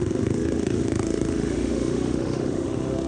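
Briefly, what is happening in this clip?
ATV engine running steadily while riding over a rough gravel trail, with rattle from the ride.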